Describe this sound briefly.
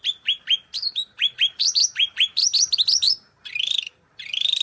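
Cucak ranting leafbird giving its fighting call, the call used to draw in a rival.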